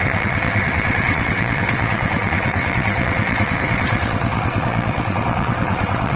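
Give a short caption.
Stationary engine powering a water-well drilling rig, running steadily under load as the well is drilled.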